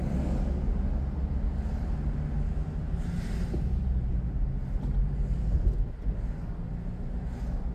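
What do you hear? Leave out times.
Car driving in city traffic: a steady low rumble of engine and tyres.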